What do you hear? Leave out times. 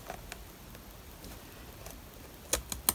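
Small scissors snipping, trimming a glued fabric edge on a book cover.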